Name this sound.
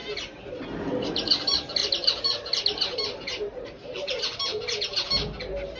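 finch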